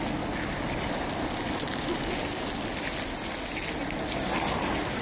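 Steady outdoor ambient hiss with faint, scattered crackles and ticks.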